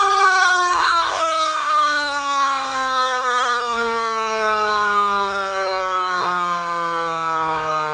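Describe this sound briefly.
Flood early-warning system siren being tested, very loud.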